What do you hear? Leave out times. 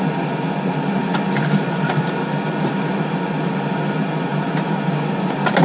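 Steady low hum inside a parked semi-truck's sleeper cab.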